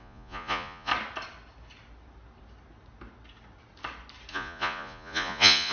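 A spoon slipped through a cabinet drawer's bar handle rattling and clinking against the handle and the wooden drawer front as a cat paws at it. The clinks come in irregular bursts, loudest and quickest about five and a half seconds in.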